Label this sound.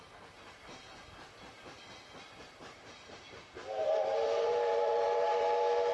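steam locomotive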